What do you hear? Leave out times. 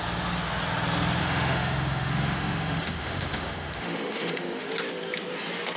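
Workshop clatter of tools and metal parts: repeated clicks and knocks as fasteners and components are worked loose from a Honda Silver Wing 600 scooter's engine bay.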